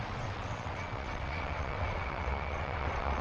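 Boeing 747 jet engines running as the airliner rolls out just after touchdown: a steady roar with a deep rumble, and a faint high whine that comes in about half a second in.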